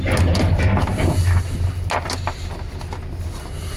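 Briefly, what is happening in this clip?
Handling noise of a cable being fed through a drilled hole in a motorhome's wall trim.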